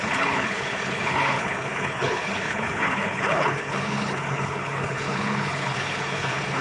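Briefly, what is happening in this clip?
Desktop FDM 3D printer running a print. Its stepper motors hum in low tones that shift and swell as the head and bed move, over an even whir.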